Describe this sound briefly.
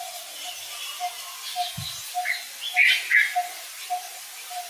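Birds calling.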